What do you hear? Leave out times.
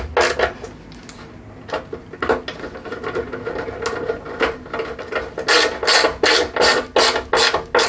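Machine screws being driven by hand with a screwdriver into the tapped, threaded aluminium front part of a TV pedestal stand: runs of quick, even clicks with short pauses between them.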